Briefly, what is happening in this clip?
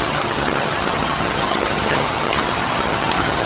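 Gentle rain falling steadily, with occasional sharper ticks of single drops.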